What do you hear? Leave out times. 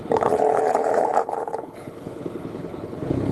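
Two South American sea lions calling in turn.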